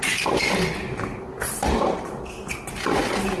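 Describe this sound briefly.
Tennis ball struck by rackets in a rally on a hard court.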